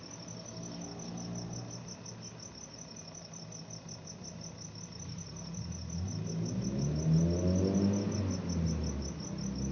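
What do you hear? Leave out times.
Crickets chirping: a continuous, fast-pulsing high trill.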